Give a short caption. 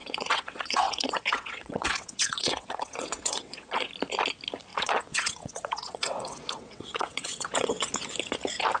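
Close-miked eating sounds of noodles.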